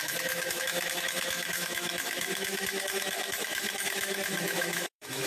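Wooden hand rattle (matraca) clacking in a rapid, even stream, the Holy Week clapper sounded in place of bells on Good Friday, with long held sung notes underneath. It cuts out abruptly for a moment near the end.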